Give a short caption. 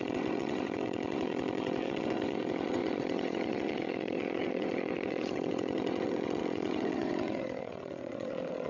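McCulloch Pro Mac 610 two-stroke chainsaw engine running at high revs.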